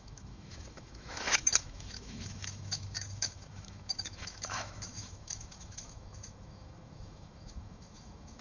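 Dachshund tussling with a plastic frisbee: irregular clicks and scrapes, busiest about one and a half to two seconds in and again near five seconds.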